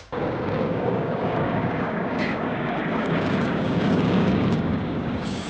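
Jet aircraft flying past in formation: a steady engine rumble that starts abruptly a moment in, swells a little and fades near the end.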